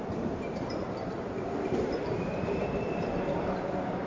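Steady din of a large exhibition hall: a low, even rumble of distant crowd and activity with no distinct events, and a faint high tone held for about a second midway.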